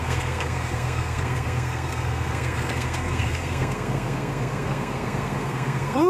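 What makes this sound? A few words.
vehicle engine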